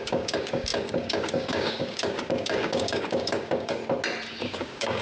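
Ratchet wrench with a socket clicking quickly and evenly, about five clicks a second, as it turns the gearbox filler plug, which is going stiffly because it is set in sealant. The clicking stops shortly before the end.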